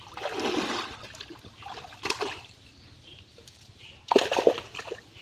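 Hands splashing and sloshing in shallow muddy pond water while groping for fish by hand, in three bursts: about half a second in, near two and a half seconds, and the loudest at about four and a half seconds.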